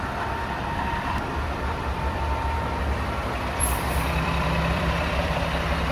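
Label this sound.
truck engine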